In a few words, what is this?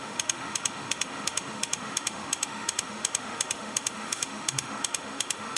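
jet printer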